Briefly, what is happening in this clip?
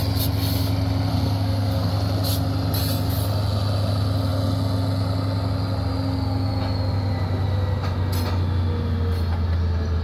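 Slow freight train of tank cars rolling over a road crossing, with a steady low diesel engine drone and a few sharp clanks from the cars.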